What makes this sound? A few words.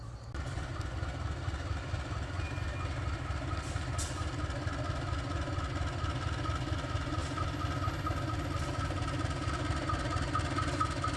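locomotive engine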